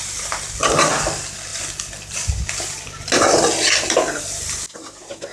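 Metal ladle scraping and tossing fried rice around a metal kadai, a few irregular scrapes and clanks over a soft sizzle, the loudest about three seconds in; the stirring stops about four and a half seconds in.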